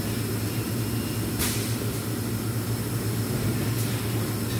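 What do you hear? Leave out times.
Steady, loud drone of shop machinery with a constant thin high whine over it. A few sharp knocks come now and then.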